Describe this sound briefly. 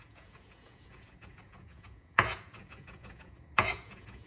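Kitchen knife finely chopping onion on a cutting board.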